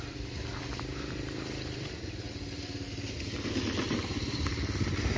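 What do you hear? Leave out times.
Small motorcycle engine of a motorcycle-sidecar cart running past.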